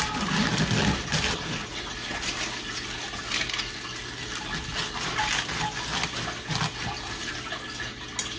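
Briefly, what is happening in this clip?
Wet mustard greens being pressed and packed by hand into a large glass jar: irregular rustling and crunching of leaves and stems, with a few soft thumps.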